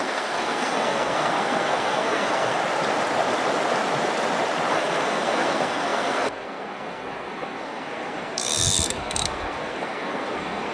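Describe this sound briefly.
Mountain river flowing over rocky riffles, a steady rushing of water.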